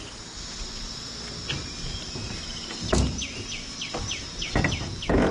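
Footsteps on a wooden plank walkway between railway rails, with a few loud hollow thumps. Behind them is a steady high whine and a bird calling in a quick run of falling notes. The sound cuts off suddenly near the end.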